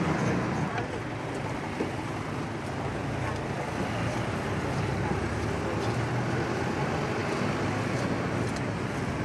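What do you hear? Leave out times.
Steady road traffic noise with indistinct voices, and over it the faint knocks and scrapes of a pestle crushing chillies in a small earthenware mortar.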